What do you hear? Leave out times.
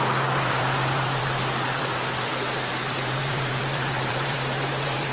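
Creek water running over a shallow riffle: a steady rushing noise.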